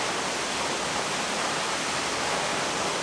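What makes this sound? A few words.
waterfall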